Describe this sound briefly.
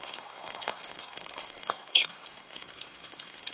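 Knife spine scraping down a ferro rod (fire steel) into birch-bark tinder: a few single strikes.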